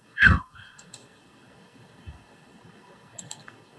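A woman's breathy "whew" of relief, falling in pitch, then near quiet with a few faint clicks.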